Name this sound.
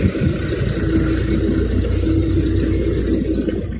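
car engine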